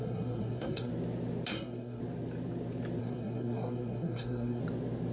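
Eating sounds: a few sharp clicks and crunches as a piece of chicken is bitten off a metal fork and chewed, over a steady low mechanical hum.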